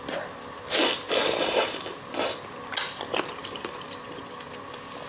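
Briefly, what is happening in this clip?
Close-miked eating of a fish head in broth: wet chewing and sucking the flesh off pieces of fish bone.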